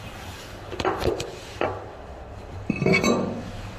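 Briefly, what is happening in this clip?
Porcelain toilet cistern lid being handled and taken off: a series of hard ceramic clinks and knocks.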